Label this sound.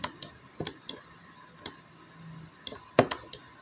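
computer mouse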